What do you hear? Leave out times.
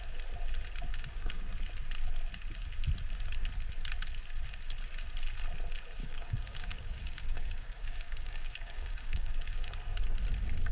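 Underwater sound picked up through a camera in its housing: a steady, muffled low rumble of water moving, with a few faint sharp clicks now and then.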